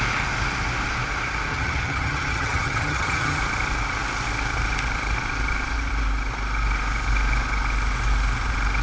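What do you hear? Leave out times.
Dual-sport motorcycle engine running under way. Its pitch climbs as it accelerates and drops back at gear changes several times, with wind rumbling on the helmet camera's microphone.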